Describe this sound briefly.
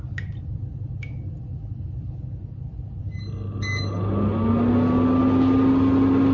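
A small electric kitchen appliance motor starts with a click, spins up briefly in pitch.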